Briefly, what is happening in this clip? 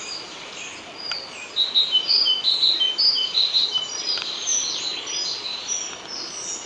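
Songbirds singing.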